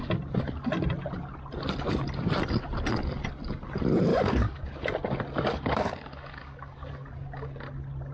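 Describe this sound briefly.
Aluminium canoe under way with a steady low electric hum from its trolling motor.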